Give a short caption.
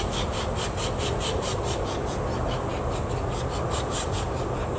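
Insects calling.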